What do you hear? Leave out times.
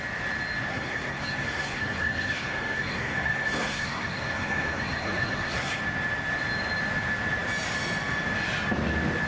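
Steam-driven sawmill machinery running: belts, shafts and roller conveyors giving a steady high-pitched squeal.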